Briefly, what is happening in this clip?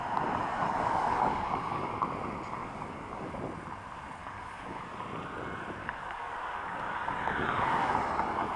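Outdoor road traffic with wind on the microphone.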